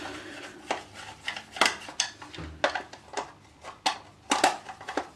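Irregular sharp clicks and knocks of a hard plastic fan-heater casing being handled and turned over, with a screwdriver against its screws, about ten in all.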